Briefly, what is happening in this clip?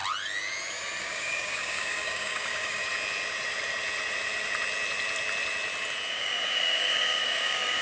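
Electric hand mixer whipping fresh cream.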